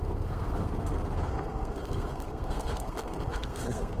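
Royal Enfield motorcycle engine running at low revs with a steady, rapid beat during slow off-road riding.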